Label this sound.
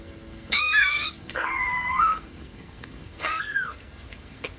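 kitten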